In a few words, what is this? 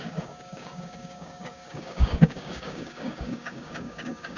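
room tone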